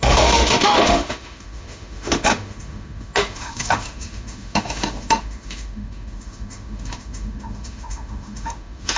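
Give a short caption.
Kitchenware clatter: utensils clinking and knocking against a ceramic bowl and a frying pan in scattered, irregular strikes.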